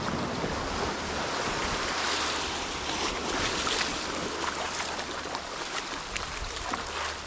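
Sea water surging and washing over rocks on a tidal rock platform, with wind buffeting the microphone.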